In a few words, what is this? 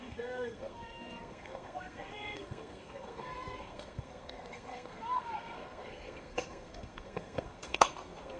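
softball bat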